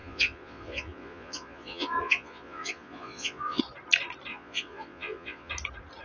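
A person chewing crunchy fried onion pakodas close to a clip-on microphone: an irregular run of short crisp crunches and mouth clicks, a few each second.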